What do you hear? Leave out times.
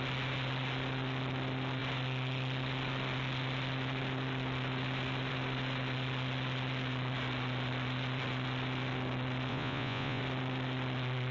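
Steady drone of an RC model plane's electric motor and propeller, heard from a camera mounted on the plane, holding one low pitch with a rushing noise over it.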